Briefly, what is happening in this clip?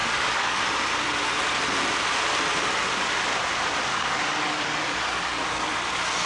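HO scale model trains running on the layout: a steady whirring hiss of small electric locomotive motors and metal wheels on the track.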